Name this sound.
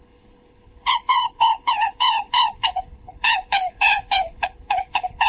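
sheep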